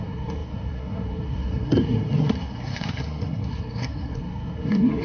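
A toasted garlic bagel sandwich being handled over a paper plate, with two sharp clicks about one and a half seconds in over a low steady background hum. Near the end there is a short hummed "mm" that rises and then falls in pitch.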